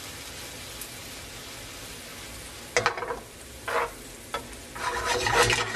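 Celery, onion and scallion sizzling with a melting pat of butter in a hot skillet. The sizzle runs steady for about three seconds; in the second half a spoon scrapes the pan in several short stirring strokes, closing with a longer run of them.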